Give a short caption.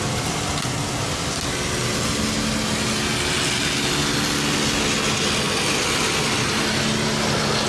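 Automatic car wash heard from inside the car's cabin: water and foam spraying against the glass over a steady low hum.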